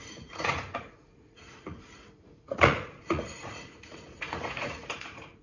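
Hard biscuits (speculoos and digestives) tumbling off a plate into a food-processor bowl: a series of irregular clatters and knocks, the loudest about two and a half seconds in.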